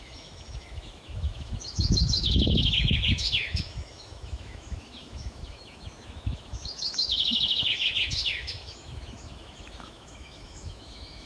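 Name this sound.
bird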